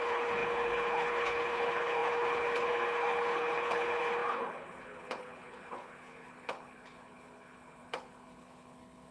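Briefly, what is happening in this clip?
ESU sound decoder of an Accurascale OO-gauge class 92 electric locomotive model playing locomotive sounds through its small speaker.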